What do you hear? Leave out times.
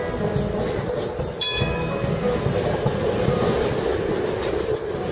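PCC streetcar rolling past close by, a steady rumble of its running gear and steel wheels on the rails.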